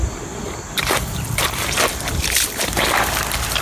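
Footsteps in wooden mud pattens tied under sneakers, stepping through wet mud and low weeds. Several irregular soft crunches and squelches start about a second in as the boards are lifted and set down.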